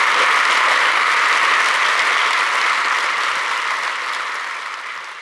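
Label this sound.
audience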